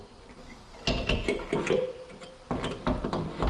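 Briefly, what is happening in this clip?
Slide hammer pulling on pins spot-welded to a truck's steel door skin, its sliding weight knocking against the stop to work a dent out gradually. Repeated sharp knocks come in short runs with brief pauses.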